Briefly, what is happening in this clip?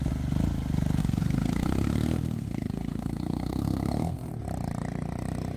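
Motorcycle engines revving and accelerating.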